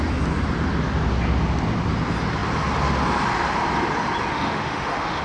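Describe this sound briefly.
Idling vehicle engines and road traffic noise.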